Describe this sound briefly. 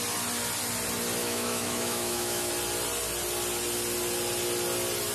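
LogRipper-200 one-pass multi-saw mill ripping a small cedar log into half-inch boards: steady, loud saw and motor noise with a droning whine as the log feeds through the blades.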